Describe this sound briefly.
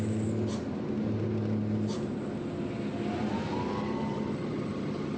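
Twin-turbo diesel truck engine running under way, heard from inside the cab.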